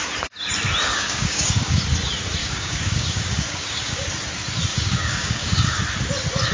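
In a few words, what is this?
ambient noise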